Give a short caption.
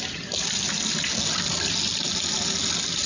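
Kitchen faucet running into a stainless steel sink as a glass beer bottle is rinsed and scrubbed under the stream. The flow sound changes and drops back several times as the bottle and hands break the stream, with a few light knocks and clatters.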